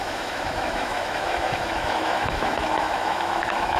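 ETS tinplate model locomotive and goods wagons running along garden-railway track: a steady whirring rattle, with several sharp clicks of the wheels over rail joints from about halfway through.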